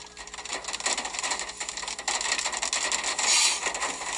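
Soft clicking and rustling close to the microphone of a phone recording inside a parked car, with a louder rustle about three and a half seconds in.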